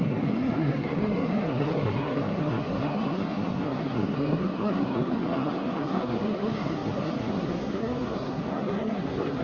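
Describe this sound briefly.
E6 series Akita Shinkansen train moving slowly past the platform.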